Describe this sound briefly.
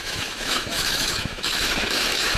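Sled sliding fast over snow.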